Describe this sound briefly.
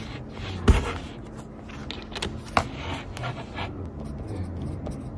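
Pen and pencil writing on paper in a spiral planner: repeated short scratching strokes.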